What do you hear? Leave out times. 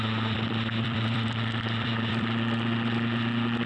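Motorcycle engine droning steadily at motorway speed, its note creeping slightly higher, under a loud steady hiss of wind, rain and tyre spray in a storm.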